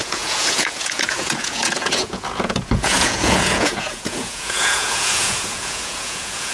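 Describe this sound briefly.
Camera handling noise.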